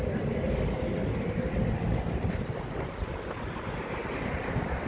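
Wind buffeting a phone's microphone as it is carried along a street, a steady low rumble that eases slightly about halfway through.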